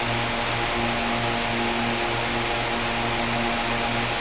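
Steady electrical hum, a stack of low even tones with a slight pulse, over an even hiss: workshop room tone.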